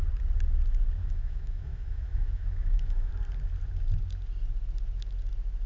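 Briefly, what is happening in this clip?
Jeep Grand Cherokee ZJ driving slowly through a foot of fresh snow, with a steady low rumble of the engine and drivetrain.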